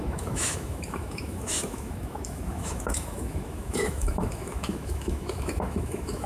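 Metal spoon scooping through a thick, wet tomato stew of chicken, chickpeas and green beans in a ceramic bowl, with soft squishing, then several sharp clinks of the spoon against the bowl from about two and a half seconds in.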